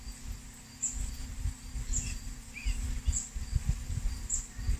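Outdoor background: an uneven low rumble and a steady low hum, with a faint, short, high chirp repeating about once a second.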